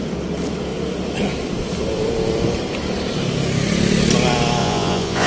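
Street traffic: motor vehicle engines running close by, with one engine, likely a motorcycle, growing louder about three and a half seconds in, and a brief sharp click near the end.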